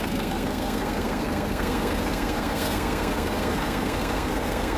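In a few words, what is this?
diesel engine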